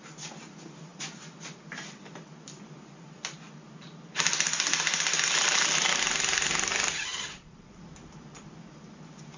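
Cordless impact driver hammering steadily for about three seconds, starting about halfway through, as it backs out an oil pan bolt. Before it come light clicks and knocks of tools being handled.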